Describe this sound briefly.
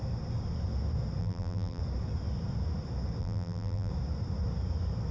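Steady chorus of crickets, a constant high-pitched trill.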